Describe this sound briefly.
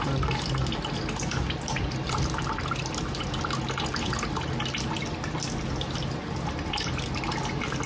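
Coconut water trickling out of a cracked coconut in a thin stream, dripping and splashing irregularly into a stainless steel sink and a plastic tub.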